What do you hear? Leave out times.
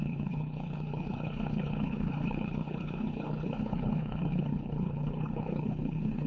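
Outboard motor running steadily under way, heard from underwater beside its spinning propeller: an unbroken low drone.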